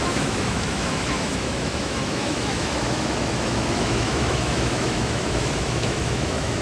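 Steady wind rumble on the microphone over the wash of ocean surf.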